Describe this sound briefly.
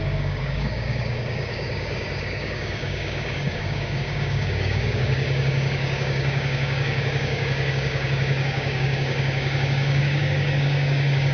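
Farm tractor's diesel engine running steadily under load while pulling a forest plough through the soil.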